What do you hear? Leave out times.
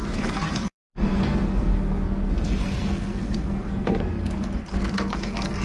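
Beef cubes sizzling in oil in a stainless steel stockpot while a spoon stirs them, with many small clicks of the spoon on the pot.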